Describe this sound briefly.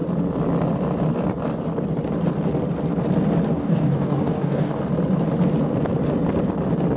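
Alpine slide cart rolling fast down a concrete track: a steady, loud rumble of its wheels on the concrete.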